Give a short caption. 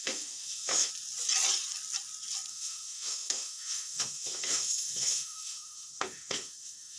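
Onions, green chillies and ground spices sizzling in hot oil in a non-stick pan while a wooden spatula stirs and scrapes them, in quick repeated strokes against the pan.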